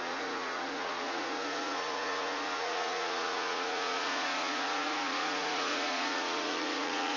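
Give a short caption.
Modified four-wheel-drive pulling truck's engine running hard as it drags a weight-transfer sled.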